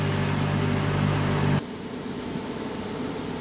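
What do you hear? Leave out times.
KATO N gauge model trains running over plastic girder-bridge track: a steady low motor hum under a rolling rattle of the wheels on the rails.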